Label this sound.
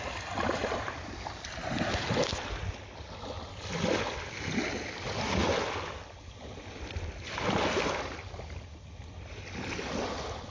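kayak paddle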